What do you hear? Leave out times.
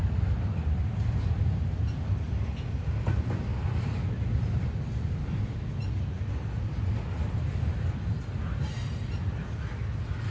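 Double-stack intermodal container train rolling past: the well cars give a steady heavy rumble with wheel noise.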